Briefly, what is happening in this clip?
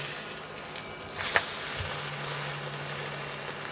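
Beaten egg and egg-soaked bread frying in a nonstick pan.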